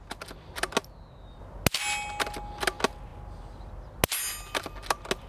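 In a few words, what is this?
rifle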